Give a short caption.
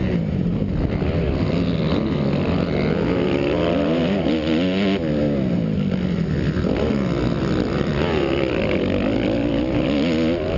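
Motocross bike engine heard from on board, revving hard, its pitch climbing and dropping over and over as the throttle opens and closes and the rider shifts through the gears.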